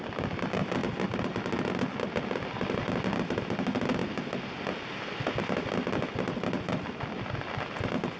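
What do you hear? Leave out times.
Fireworks display: shells bursting one after another in a dense, continuous run of sharp bangs and crackles with no real pause.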